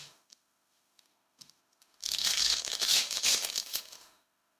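Foil trading-card pack wrapper being torn open and crinkled by hand: a short faint rustle at the start, then a loud crinkling tear from about two seconds in, lasting about two seconds.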